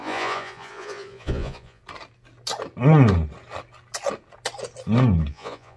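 A man sipping and swallowing a drink from a glass jar, then two short closed-mouth 'mmm' hums of satisfaction, each rising and then falling in pitch, with lip smacks between them.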